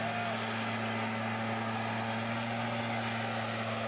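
Backpack leaf blower running steadily, its engine a constant drone, blowing dust and loose dirt off a trail.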